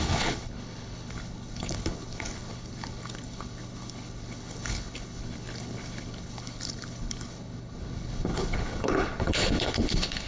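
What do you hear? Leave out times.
Hands working damp peat moss and perlite seed-starting mix in a plastic tub, stirring and squeezing it.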